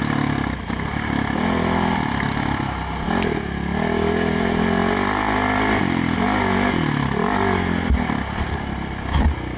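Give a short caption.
ATV engine running hard on a rough dirt trail, its pitch rising and falling with throttle and gear changes, over the rattle and clatter of the machine bouncing.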